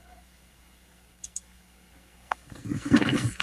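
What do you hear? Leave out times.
Mostly near silence.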